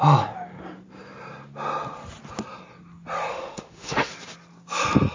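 A man breathing hard and gasping for air, with heavy breaths about once a second. He is winded after a long, strenuous set of push-ups.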